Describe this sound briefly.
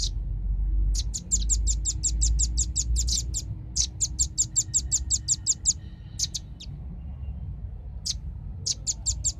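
Velvet-fronted nuthatch calls played as a lure track.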